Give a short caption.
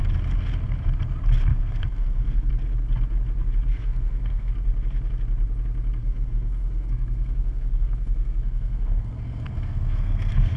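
Motorcycle engine running steadily as the bike is ridden.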